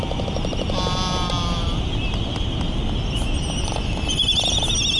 United States Minor Outlying Islands - Laysan albatross soundscape ...
Laysan albatross soundscape ... Sand Island ... Midway Atoll ... recorded in the lee of the Battle of Midway National Monument ... open lavalier mics either side of a furry covered table tennis bat used as a baffle ... laysan calls and bill rattling ... very ... very windy ... some windblast and island traffic noise ...
19 March 2012, 16:10